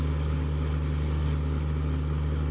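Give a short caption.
Large diesel engine running steadily at constant speed, a deep even hum with a low throb that does not change.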